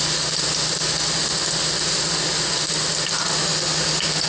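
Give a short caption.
Minced-shrimp and scallion patties shallow-frying in hot fat in a pan: a steady sizzle with scattered small pops and crackles. The patties are still browning, not yet golden enough to turn.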